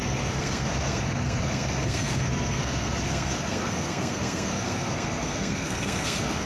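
Low steady drone of ship and tugboat engines as a bulk carrier is pushed in to berth, over wind noise on the microphone; the deepest part of the hum drops away about three and a half seconds in.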